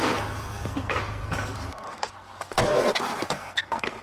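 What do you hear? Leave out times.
Skateboard wheels rolling on concrete, broken by sharp clacks of the board popping and landing.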